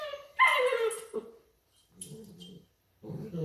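Weimaraner puppies play-fighting. One gives a high whiny yelp about half a second in that falls in pitch, then low growls come near the end.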